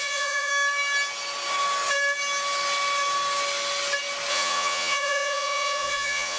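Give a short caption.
CNC milling machine cutting aluminium with an end mill: a steady high whine with overtones over a hiss, which breaks off briefly several times as the cutter changes path.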